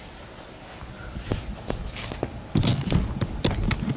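Close-up rustling and soft knocks of a cat being stroked and brushed by hand right at the microphone. The scattered clicks and thumps start about a second in, with a louder cluster a little past the middle.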